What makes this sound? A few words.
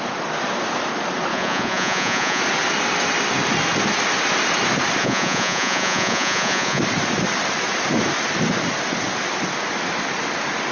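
rain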